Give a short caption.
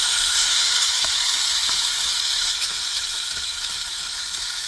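Traxxas Slash RC short-course truck's electric motor and gears whining, the pitch rising and falling with the throttle, over a steady hiss of tyres on wet pavement.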